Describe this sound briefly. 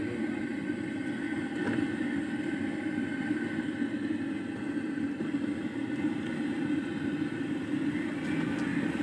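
Steady engine drone of motor traffic, with a few light clicks and taps over it.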